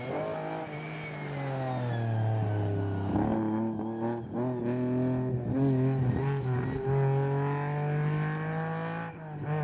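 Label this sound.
rally car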